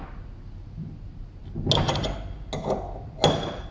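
Sharp metal clicks from a spanner turning the forcing screw of a timing chain splitting tool, pressing a pin out of a timing chain link: a few scattered clicks, a short cluster about halfway through, and the loudest click near the end.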